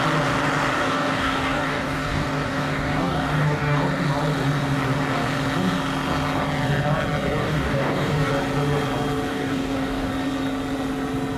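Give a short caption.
Large-scale Vario AS350 Écureuil electric RC helicopter in flight.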